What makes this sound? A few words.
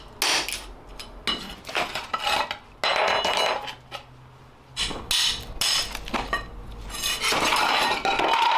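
hammer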